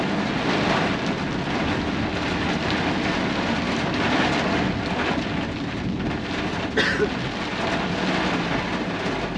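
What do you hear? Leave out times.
Rain and gusting wind mixed with the hiss of traffic on a wet road.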